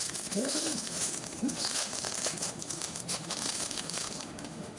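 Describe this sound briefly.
Crinkly foil wrapper of a baseball card pack being torn open and crumpled by hand.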